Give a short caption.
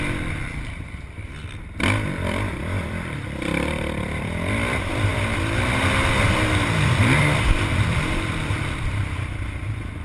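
Honda motocross bike's engine revving hard under racing throttle, its pitch rising and falling again and again through the gears.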